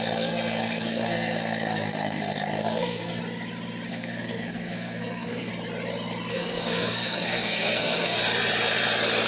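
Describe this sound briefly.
John Deere 5050D tractor's three-cylinder diesel engine running under load while its rotavator churns waterlogged mud.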